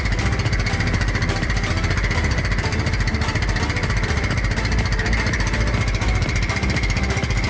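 Small motor bangka (outrigger boat) engine running steadily under load, loud with a rapid, even pulse, as the boat tows a bamboo raft on a rope.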